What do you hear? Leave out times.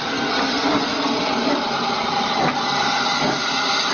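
SE&CR H class 0-4-4 tank engine No. 263 hissing steam.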